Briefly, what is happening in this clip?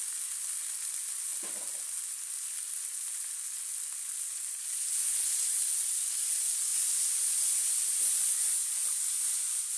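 Raw shrimp sizzling in hot oil in a wok with sliced shallots and chilies, stirred with a wooden spatula that scrapes and knocks against the pan.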